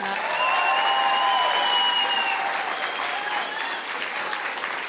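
Conference audience applauding, easing off slightly toward the end. Someone in the crowd lets out a long held cheer in the first two seconds or so.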